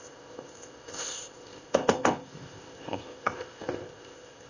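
Spatula scraping and knocking against a stainless-steel stand-mixer bowl, with a few sharp metallic clinks. The loudest clinks come as a quick pair about two seconds in.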